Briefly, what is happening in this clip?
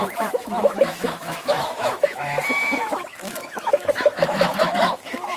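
A flock of domestic geese honking, many calls overlapping.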